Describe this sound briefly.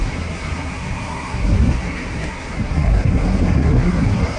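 Wind buffeting the microphone in uneven low rumbling gusts over a steady outdoor hiss.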